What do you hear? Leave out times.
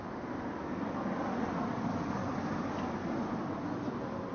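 Street traffic noise.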